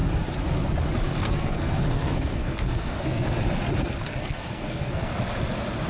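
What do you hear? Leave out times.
Wind buffeting the microphone over a steady rush of creek water.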